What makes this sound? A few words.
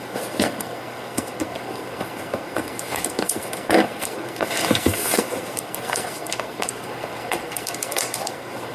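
laptop parts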